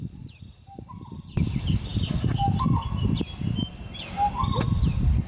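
Birds chirping, with short high chirps and repeated clear whistles, over a low rumble. A sharp click comes about one and a half seconds in, after which the rumble grows louder.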